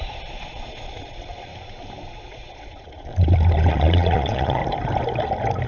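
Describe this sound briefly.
Scuba regulator breathing heard underwater: a diver's exhaled bubbles come out in four gurgling bursts.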